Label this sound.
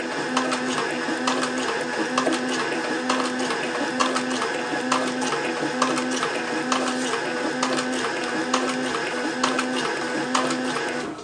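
sewing machine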